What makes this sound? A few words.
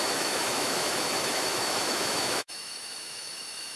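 insects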